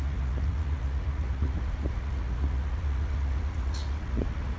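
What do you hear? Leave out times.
A ferry's engines running under way, a steady low rumble with a faint steady hum.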